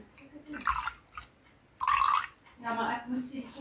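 Liquid poured from a plastic jug into a plastic cup, the stream splashing in short, uneven spurts, loudest about two seconds in.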